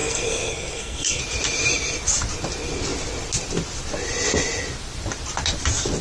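Scattered light metallic clicks and taps as a locking clamp (vise grip) is fitted and adjusted on an aluminium bar held in a bench vise, the sharpest about a second in.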